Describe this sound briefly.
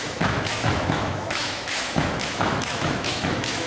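Step team stepping.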